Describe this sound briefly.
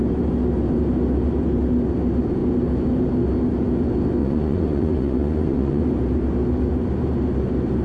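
Steady drone of a Dash 8 Q400's Pratt & Whitney PW150A turboprop engine and six-bladed propeller at low taxi power, heard from inside the cabin, with a faint high whine above it.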